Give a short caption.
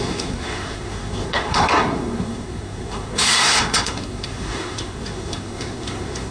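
Countertop electric oven in use.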